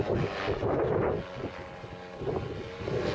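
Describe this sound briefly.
Autogyro in flight overhead, its engine and propeller droning steadily, with gusts of wind buffeting the microphone.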